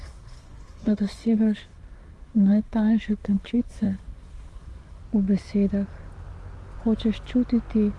poems garden, Via Pasquale Besenghi, Trieste, Italy - sitting poem
čuteči, drsiš po njem
trenutki utripajoče ranjenosti
od drugega, od njega
ob sebi ...
čuteči drsiš po njem
trenutki utripajoče ranjenosti
od drugega
ob sebi hočeš še bližje
nastavljaš telo besede
razpiraš čas
da dosegaš najtanjše tančice
v besedah
hočeš čutiti samost
v kateri počiva prašno jutro poletnega žvrgolenja
while seated on a stump, birds and tree branches, spoken words
reading poems fragments on silences, written in summer mornings in 2013